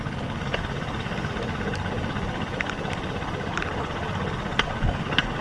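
Bamboo train (norry) running along the rails: a steady drone from its small engine and wheels, with sharp, irregular metallic knocks as the wheels ride over the rough track.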